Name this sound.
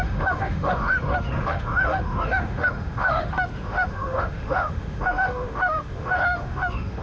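geese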